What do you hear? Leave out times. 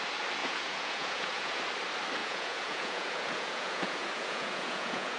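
Steady rush of water pouring over a concrete spillway weir and running down its stepped channel.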